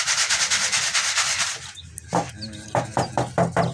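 Plastic tuff-tile mould full of wet concrete mix being worked against a concrete slab. There is a rapid scraping and rubbing for about two seconds, then a run of sharp knocks as the mould is tapped down to settle the mix.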